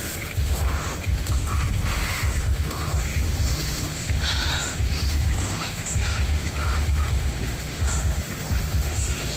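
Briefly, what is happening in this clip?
Small shallow stream running over stones, with a low rumble underneath and a few short bite and chewing sounds.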